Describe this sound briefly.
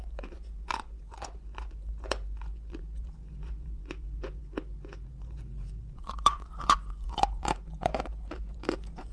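Close-miked biting and chewing of a hard white chalky lump: a dense run of sharp crunches and crumbly chewing.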